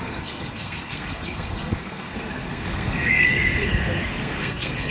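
Birds chirping in quick series of short, high, descending notes, about four a second, over a steady low outdoor rumble, with a short buzzy call about three seconds in.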